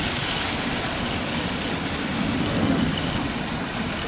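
Steady low rumble of wind on the microphone mixed with boat and water noise, with no distinct tones or clicks.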